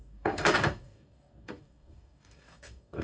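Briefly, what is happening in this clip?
Knocks and clatter of wood and tools being handled on a workbench.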